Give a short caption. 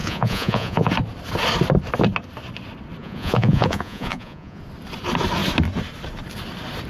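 Irregular metallic clanks, clicks and scrapes of hand tools and engine parts being handled on a tiller engine during an oil change, with the engine not running.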